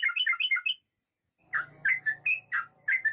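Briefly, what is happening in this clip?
Yellow-vented bulbul (trucukan) singing in an agitated, fighting mood: rapid bursts of bubbling, chattering notes, phrase after phrase, separated by short pauses.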